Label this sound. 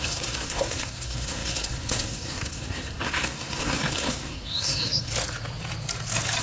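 water splashing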